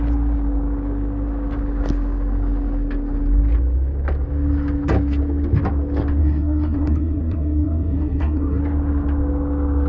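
Inside a Honker 4x4's cabin on a rough, muddy track: the engine and drivetrain run with a steady hum over a low rumble, and the body gives scattered knocks and rattles over the ruts, the loudest about halfway through.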